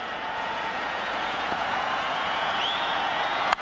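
Steady din of a large cricket stadium crowd, with a faint whistle and a single sharp click near the end.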